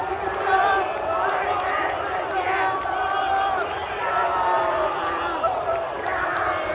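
Stadium crowd of football fans cheering, many voices at once, with a man shouting close to the microphone.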